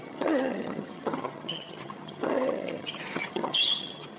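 Tennis rally on a hard court: sharp racket hits on the ball and ball bounces, with short high-pitched shoe squeaks as the players move.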